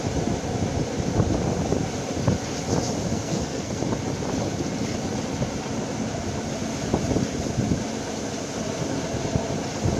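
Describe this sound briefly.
Passenger train hauled by the Ol49 steam locomotive running steadily along the line, heard from an open carriage window: wheels running over the rails with irregular clicks and knocks, and wind rushing past.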